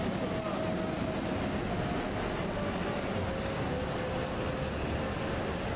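Steady city street traffic noise, with the drawn-out hum of a vehicle engine that slowly sinks in pitch.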